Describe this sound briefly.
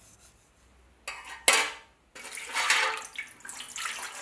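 Hands rubbing a small steel knife blade.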